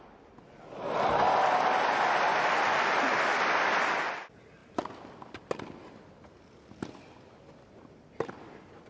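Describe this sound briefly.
Tennis rallies on a grass court.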